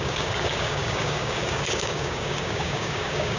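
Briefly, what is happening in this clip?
Shallow river running steadily over a gravel riffle, with a few short splashes and knocks scattered through.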